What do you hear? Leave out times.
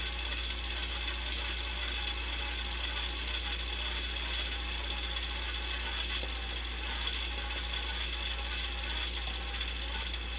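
Old film projector running: a steady mechanical clatter over a low hum.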